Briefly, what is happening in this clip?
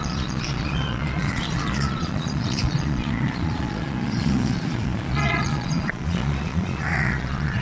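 Birds chirping and calling.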